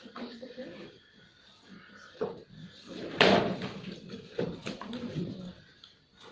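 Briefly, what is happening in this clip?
Rattan sword blows landing on shields and armour in a heavy-armour combat bout.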